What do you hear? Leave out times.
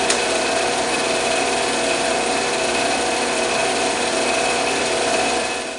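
Drill press running with a twist bit boring larger holes through a wooden engine block.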